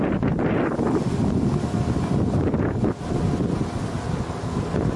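Wind buffeting the camera's microphone: a loud, rough noise that swells and drops unevenly.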